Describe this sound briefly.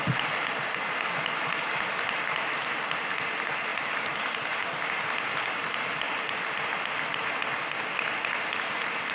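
Audience applauding steadily: many hands clapping together, with individual sharp claps standing out from the dense patter.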